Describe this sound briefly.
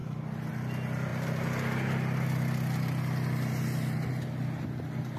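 Quad bike (ATV) engine running as the vehicle passes close on the road and moves off.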